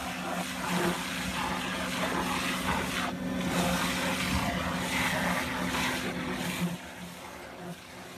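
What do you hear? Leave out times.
Hydrovac excavation: the truck's vacuum system runs with a steady hum under a rushing hiss as the high-pressure water wand blasts the soil and the slurry is sucked up the dig tube.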